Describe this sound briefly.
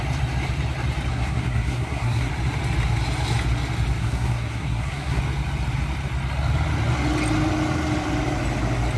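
Diesel engines of a small crawler bulldozer and a loaded Hyundai dump truck running steadily under load as the bulldozer pushes the mired truck from behind.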